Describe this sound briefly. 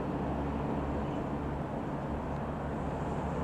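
Piper PA-28-161 Warrior II's four-cylinder Lycoming piston engine and propeller droning steadily as the aircraft flies away, slowly growing fainter.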